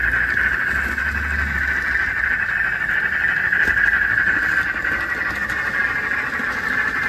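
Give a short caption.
Sound-fitted N gauge model of an Ivatt 2MT steam tank engine, its small onboard speaker playing steam running sounds while the train moves. The sound is steady and thin.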